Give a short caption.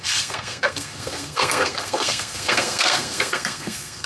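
Scattered small clicks and taps.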